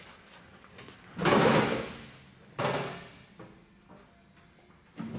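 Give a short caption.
Three loud bangs, each dying away with a long echo.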